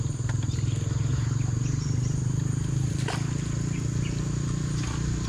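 A steady low hum runs through, with a thin, steady insect buzz high above it. A single sharp click comes about three seconds in.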